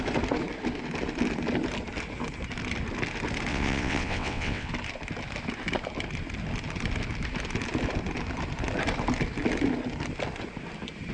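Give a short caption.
Mountain bike riding down a rough dirt trail: knobbly tyres rolling and skidding on dirt, with the chain and frame rattling over bumps and roots.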